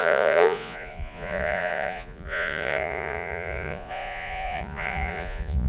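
Sheep bleating: several long, wavering bleats one after another, some overlapping at different pitches.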